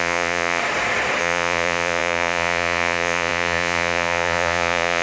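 O scale model trains running on a layout: a steady rolling rumble of metal wheels on the track and the hum of the locomotives' motors.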